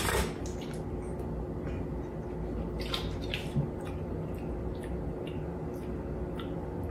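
Soft wet mouth sounds of someone tasting white vinegar: scattered small tongue and lip clicks, about one a second, over a faint steady hum.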